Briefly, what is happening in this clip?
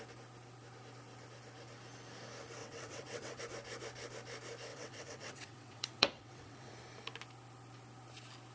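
The foam tip of a liquid glue bottle rubbed in quick back-and-forth strokes over a strip of patterned paper, spreading glue on it.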